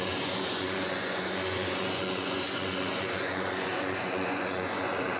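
Steady fan hum with an even hiss underneath; a faint click nearly two and a half seconds in.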